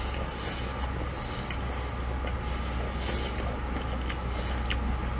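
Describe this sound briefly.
A steady low hum throughout, with faint scattered crunches and clicks of someone chewing a bite of burger dipped in spicy sauce and crunchy potato crumbles.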